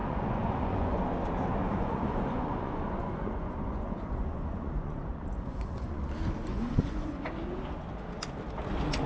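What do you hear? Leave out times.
Road traffic noise.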